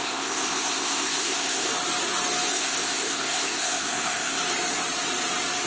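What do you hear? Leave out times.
Shark upright vacuum cleaner running steadily, sucking through its hose and a slim attachment pushed under a refrigerator.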